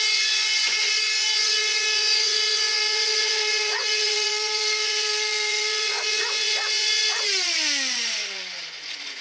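Upright vacuum cleaner's motor running at a very high, steady, screaming whine, far too loud for the machine. About seven and a half seconds in it is switched off and winds down, the whine falling in pitch and fading. A dog lets out a few short, rising whines over it.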